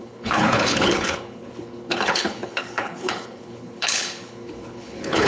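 Kitchen utensil drawer being rummaged through for a spoon: the drawer sliding and ladles, spatulas and spoons clattering and clinking against each other in several bursts.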